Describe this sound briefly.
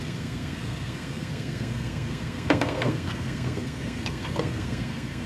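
Pot of fish soup at a rolling boil on a gas burner: a steady bubbling hiss with a low rumble.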